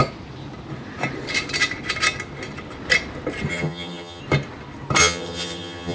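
Metal clicks and clinks of a valve spring and spring compressor being worked onto a valve stem in a small tiller engine. A sharp metallic clack about four and a half seconds in, the loudest, rings briefly.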